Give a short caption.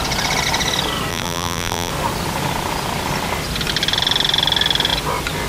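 An animal calling.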